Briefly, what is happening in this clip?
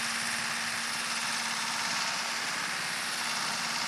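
Immersion blender with a whisk attachment switched on and running steadily, whisking a runny egg-and-honey mixture.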